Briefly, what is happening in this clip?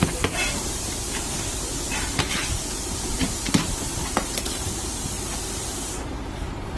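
A cardboard shipping box being opened by hand: flaps pulled back and cardboard scraping and crinkling.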